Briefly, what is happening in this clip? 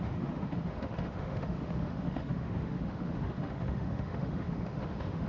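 Helicopter rotor and engine noise heard aboard in flight.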